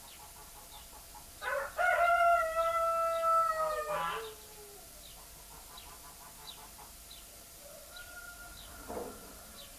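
A rooster crowing once, a long call of about two and a half seconds beginning about a second in, with a shorter call near the end. Faint high ticks repeat about twice a second throughout.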